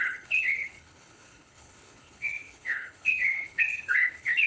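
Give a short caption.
Yellow-vented bulbul (trucukan) singing loudly.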